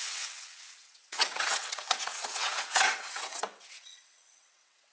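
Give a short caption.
Ceramic dishes being unpacked and handled: packaging and a cardboard box rustle as a plate is drawn out, with light clinks and knocks of the ceramic.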